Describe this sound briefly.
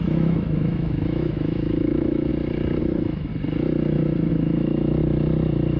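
Beta 390 RR-S four-stroke single-cylinder enduro motorcycle engine running under steady throttle while the bike is ridden, heard from on the bike.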